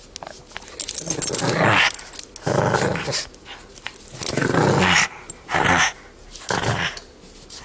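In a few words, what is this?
dog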